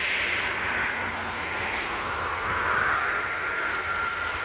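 Steady vehicle noise: a rushing hiss with a faint high whine running through it, swelling slightly about three seconds in.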